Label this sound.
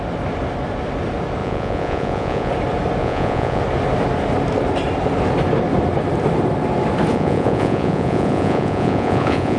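passenger train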